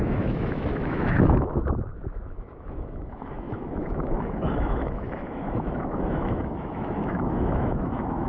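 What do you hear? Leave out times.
Ocean surf and rushing water with wind buffeting the microphone, steady and loud.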